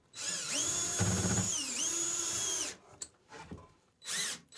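Cordless drill driving a screw through particle board into a wall stud. Its motor whine runs for about two and a half seconds, dipping in pitch and picking up again as the load changes, and a second short burst follows about four seconds in.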